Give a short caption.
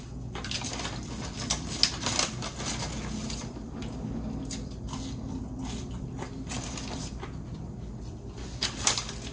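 Close-up eating sounds: soft chewing with small clicks and rustles.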